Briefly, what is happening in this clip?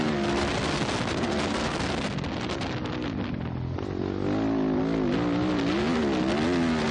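2015 Yamaha YZ250F's four-stroke single-cylinder engine revving up and falling back again and again as the dirt bike is ridden around a motocross track, over a steady rush of wind on the microphone.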